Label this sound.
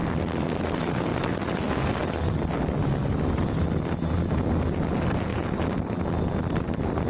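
drone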